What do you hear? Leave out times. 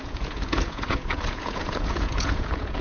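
Mountain bike riding over rough, muddy ground: a steady low rumble of wind on the microphone, with a constant patter of clicks and rattles from the tyres and bike.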